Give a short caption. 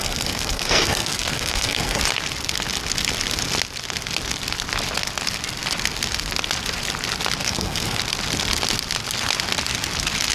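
A freshly lit campfire of birch bark and twigs crackling steadily, with many small pops as it catches.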